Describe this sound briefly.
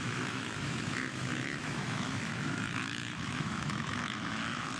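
A large pack of two-stroke and four-stroke enduro motorcycles running and revving together, a dense, steady engine drone.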